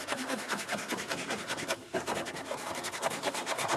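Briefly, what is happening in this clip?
Hand saw cutting through a wooden plank in quick back-and-forth strokes, with several brief pauses between runs of strokes.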